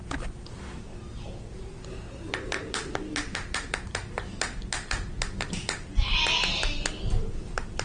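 A big metal spoon clicking against a small plastic shot cup of cornstarch: a quick, uneven run of sharp clicks, about three or four a second, starting about two seconds in, with a short hissy scrape about six seconds in.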